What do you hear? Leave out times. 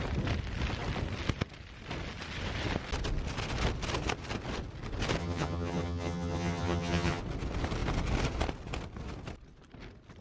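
Heavy rain and gusting wind battering a Zpacks Altaplex trekking-pole tent, heard from inside: a dense wash of rain on the fabric with sharp gusts and wind buffeting the microphone.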